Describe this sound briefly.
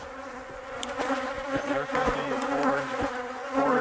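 Honey bees buzzing around the hive, their hum wavering and swelling as single bees fly close past the microphone. A few sharp knocks are heard.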